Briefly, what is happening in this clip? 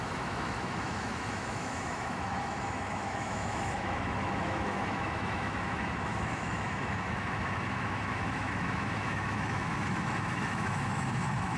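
Zillertalbahn diesel railcar approaching along the track.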